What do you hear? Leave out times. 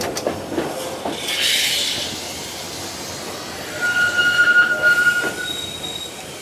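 Vintage electric tram running along the rails, its steel wheels rumbling on the track.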